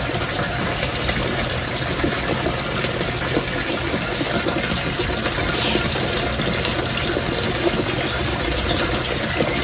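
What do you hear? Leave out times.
Steady sound of falling, splashing water, with a few brief, faint high chirps from small birds.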